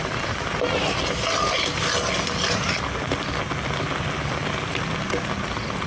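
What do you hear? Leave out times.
A metal spatula stirs and scrapes through heating milk and khoya kheer in a metal wok, over a low steady sizzle from the pan.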